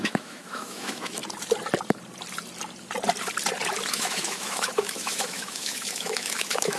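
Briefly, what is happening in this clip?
Bare hands digging and scooping in a waterlogged mud hole: wet mud squelching and water sloshing, with irregular sharp slaps and clicks.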